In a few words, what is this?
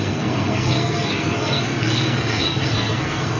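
ambience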